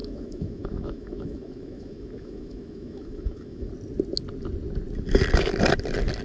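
Underwater sound picked up through a camera in shallow, surging sea water: a steady low rumble of moving water with scattered faint clicks, and a louder rush of water for about a second near the end.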